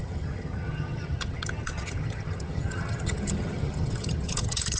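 Handling a plastic fingertip pulse oximeter while fitting its batteries: scattered small clicks and taps, then a burst of loud crackling near the end as its clear plastic wrapping is crinkled.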